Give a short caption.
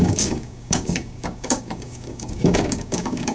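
Metal dental pick scraping and clicking in the screw heads of a plastic RC boat hull, digging out white silicone sealant.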